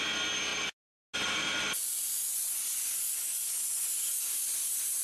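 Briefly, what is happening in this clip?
Cleaning spray hissing from a wand nozzle against a compressor's coupling hub.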